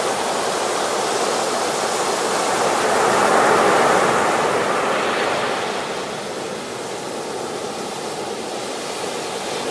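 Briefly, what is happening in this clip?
Ocean surf breaking and washing up a sandy beach.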